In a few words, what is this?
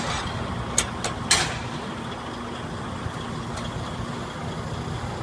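trailer lever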